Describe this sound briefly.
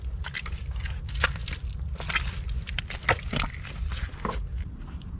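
Spade digging in a wet, waterlogged trench: irregular scrapes and chops of the blade working in mud and standing water.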